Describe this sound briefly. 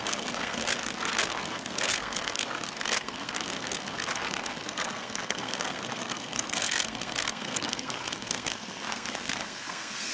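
Wind rushing over a bike-mounted camera at road speed, buffeting in gusts, with road-bike tyres hissing on asphalt.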